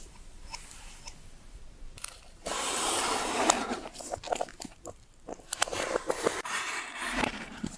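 Cardboard shipping carton being handled and its flaps folded closed: scraping and crinkling with a few taps. It is loudest about three seconds in and again around six seconds.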